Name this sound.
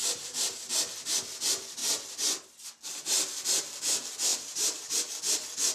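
handsaw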